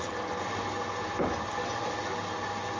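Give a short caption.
Cormak horizontal metal-cutting bandsaw running steadily with a constant whine, cutting through aluminium plate.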